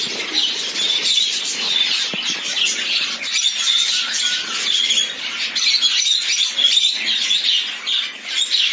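Mixed flock of caged finches, budgerigars and lovebirds chirping and chattering all at once, a dense, continuous high-pitched twittering.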